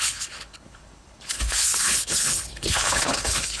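Sheets of printed paper rustling and sliding against each other as they are leafed through by hand, in two short, soft spells, one about one and a half seconds in and one near the end.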